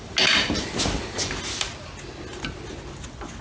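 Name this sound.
drill press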